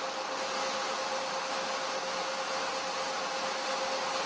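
Cooling fans of a 2 kW FM broadcast transmitter running while it puts out close to 2 kW: a steady, loud rushing noise with a steady tone running through it.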